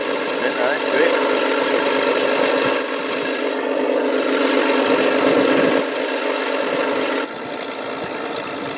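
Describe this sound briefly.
Radio-controlled P-51 Mustang model's engine idling on the ground, a steady rattling run.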